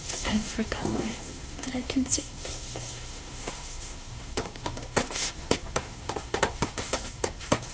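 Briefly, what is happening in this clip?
A metal colored-pencil tin being handled and opened, with a run of small clicks and taps from the lid and the pencils shifting inside.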